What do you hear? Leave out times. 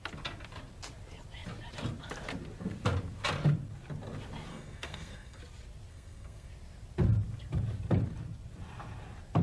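Wooden knocks and thumps of a lumber rafter board being handled and set into place against a timber roof frame.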